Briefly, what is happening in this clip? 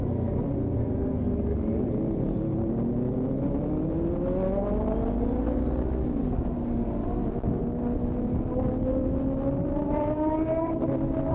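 Kawasaki Ninja sportbike engines on the move in a group ride, the engine note rising and falling with the throttle.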